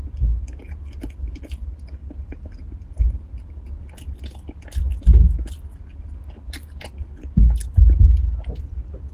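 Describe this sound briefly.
Close-miked eating: a person biting and chewing a soft filled wrap, with many small sharp mouth clicks and wet chewing sounds.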